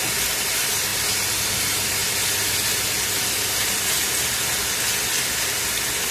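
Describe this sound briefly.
Chicken pieces sizzling in a hot stainless steel pan: a steady frying hiss as they are turned with tongs.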